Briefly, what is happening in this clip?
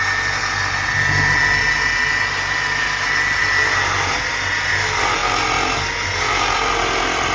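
A 24 V brushless DC geared motor from a photocopier running steadily, with a hum and a high steady whine from the motor and gearbox.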